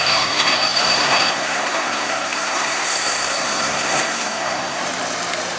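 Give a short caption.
Fendt 939 Vario tractor and Krone BiGPack large square baler working straw: a dense mechanical clatter over the engine's drone, with a steady high whine. It fades gradually as the outfit moves away.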